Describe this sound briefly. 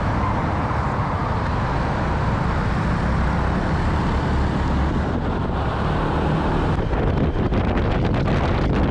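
Wind rushing over the microphone and road noise of a Honda ADV 160 scooter ridden at highway speed, its engine running underneath, loud and steady.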